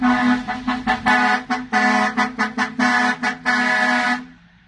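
Dump truck horn honked in a quick rhythmic pattern of short toots and longer blasts over a steady lower tone, ending with a longer blast about four seconds in. A low engine rumble runs underneath at the start.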